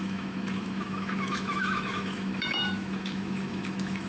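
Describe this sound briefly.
Fork and knife clinking and scraping on a plate, with scattered sharp clinks and the wet sounds of chewing salad, over a steady low hum.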